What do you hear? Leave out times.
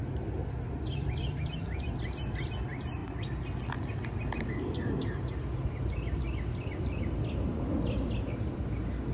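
Songbirds chirping and trilling in short repeated phrases over a steady low rumble of outdoor background noise.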